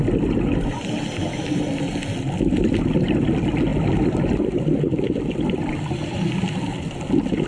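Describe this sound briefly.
Underwater sound on a diver's camera: a steady rushing of water.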